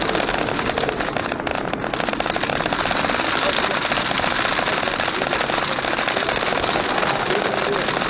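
Jeep Wrangler JKU driving on a gravel mountain trail in a storm: steady engine and tyre noise under a dense, rapid patter of rain and small hail striking the vehicle.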